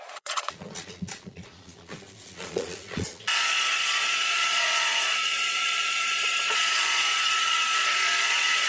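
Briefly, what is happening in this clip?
Benchtop drum sander running with a steady whine while segmented wooden rings are fed through on its conveyor belt.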